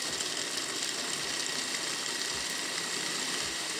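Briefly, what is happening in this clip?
Electric push-top mini food chopper running, its blade mincing carrot chunks.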